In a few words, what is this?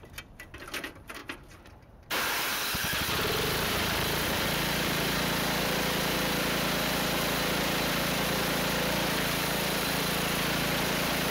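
snowblower engine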